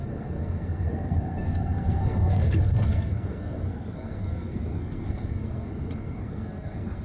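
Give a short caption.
Engine hum and road rumble inside a coach bus cruising on a busy expressway.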